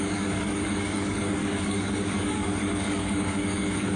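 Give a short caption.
Steady machine hum with several constant low tones and a faint high whine, with a few faint clicks.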